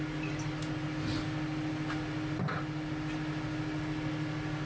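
A steady hum from a small motor, with a single sharp knock about two and a half seconds in.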